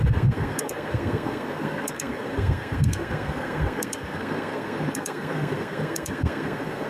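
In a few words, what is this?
clicks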